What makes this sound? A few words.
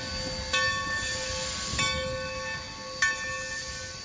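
locomotive bell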